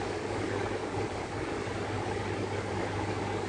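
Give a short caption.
Steady mechanical hum, like a fan or motor running, with a low drone under an even noise.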